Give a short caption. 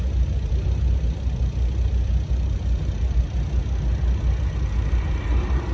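Road traffic: a steady low rumble of cars.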